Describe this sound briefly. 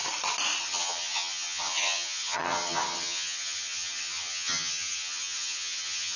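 Sliced onions frying in coconut oil in a pan, a steady sizzle.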